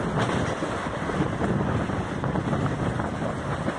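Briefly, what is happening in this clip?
Wind rushing over the microphone held out of a fast-moving passenger coach's doorway, over the steady rumble of the train's wheels on the track.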